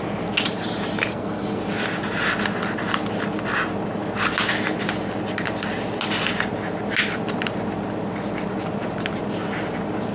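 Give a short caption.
A sheet of paper being folded and creased by hand on a wooden table: soft rustling and fingers rubbing along the folds.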